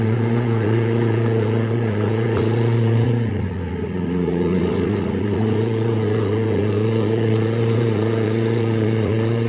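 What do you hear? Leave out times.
Vehicle engine running steadily with a low drone.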